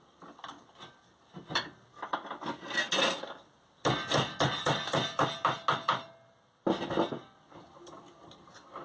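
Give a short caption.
A hammer striking a thin steel strip clamped in a bench vise, bending it to shape for a handle.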